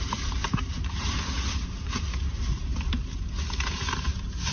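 Thin plastic shopping bag rustling and crinkling as it is handled, with scattered small crackles over a low steady rumble.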